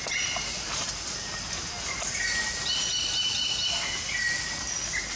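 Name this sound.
bird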